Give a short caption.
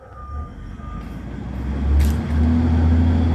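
Garbage truck engine revving up and settling back several times as it works the street.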